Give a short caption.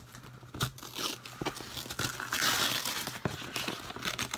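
A parcel being opened by hand.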